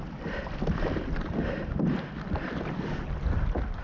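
Small waves slapping against a plastic Hobie Outback kayak hull, with wind buffeting the microphone. There is a dull thump about two seconds in, the loudest sound here.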